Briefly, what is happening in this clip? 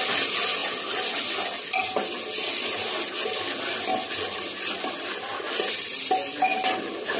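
A spoon stirring sambar masala simmering in water in a pressure cooker, the liquid sizzling steadily.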